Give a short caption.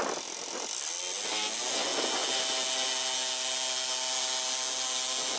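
Petrol engine of a portable bandsaw mill running steadily.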